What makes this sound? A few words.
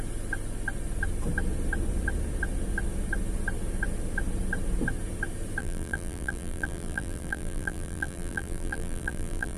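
hazard lights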